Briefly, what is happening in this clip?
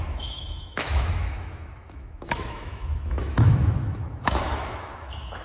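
A badminton rally.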